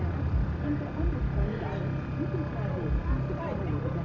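Several people chatting and laughing in the background over a steady low hum.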